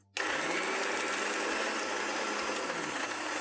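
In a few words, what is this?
mixer grinder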